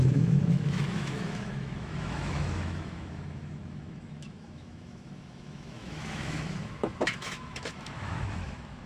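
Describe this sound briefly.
Fine sand poured through a paper funnel into a metal exhaust pipe, filling it before bending: a hissing rush with a low hollow rumble that swells and fades several times as the pouring comes and goes.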